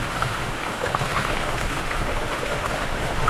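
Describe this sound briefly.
Small rocky stream trickling and splashing. It is first heard through microphones just above the water as a full, bright hiss.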